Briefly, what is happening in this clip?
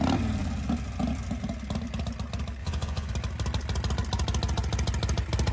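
Harley-Davidson Shovelhead V-twin chopper engines running loud through open chrome pipes.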